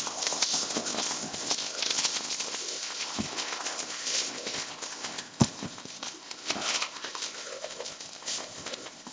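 Twigs and branches crackling and scraping against a canoe and the camera as it is pushed through a flooded thicket, with irregular clicks and a few sharper knocks, about three and a half and five and a half seconds in.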